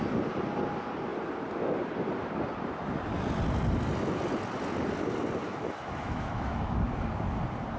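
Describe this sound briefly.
Jet airliner on final approach passing low overhead to land.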